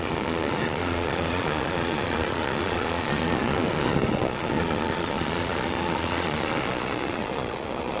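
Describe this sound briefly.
Freight train of tank wagons rolling past, its wheels running over the rails.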